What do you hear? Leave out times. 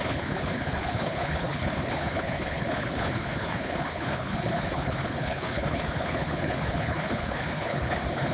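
Creek water rushing steadily over a rock ledge in a small cascade, splashing into the pool below.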